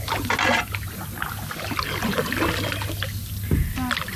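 Kayak paddling through still water: a paddle dipping and dripping, with a short splash a little over half a second in and light knocks against the plastic hull.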